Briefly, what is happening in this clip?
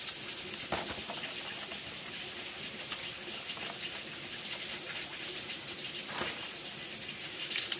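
Thin bamboo strips ticking and rustling faintly as they are handled and woven into a flat mat by hand.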